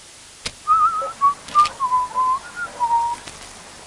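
A person whistling a short tune of about seven wavering notes that drift lower in pitch, starting about a second in and ending past three seconds.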